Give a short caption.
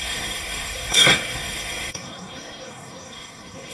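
A metal spoon scrapes and knocks against a frying pan as chicken pieces in a thick masala are stirred over a sizzling hiss, with many sharp clicks.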